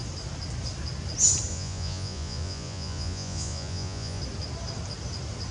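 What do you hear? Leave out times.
Insects trilling steadily in the background.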